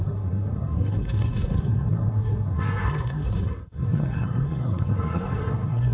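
Light metallic clicking of a stainless-steel watch bracelet being handled, in two short runs, over a steady low rumble. A brief pitched tone sounds twice, about two and a half and four and a half seconds in, and the sound drops out for an instant just before four seconds.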